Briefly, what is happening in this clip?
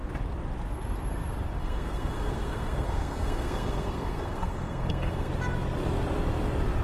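Motor scooter riding noise picked up by a helmet-mounted GoPro microphone.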